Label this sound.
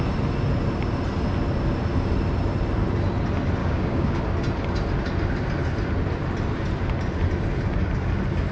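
city ambience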